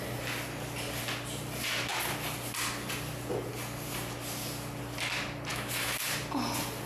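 About half a dozen short knocks and rustles, like objects being handled on a desk, over a steady low hum.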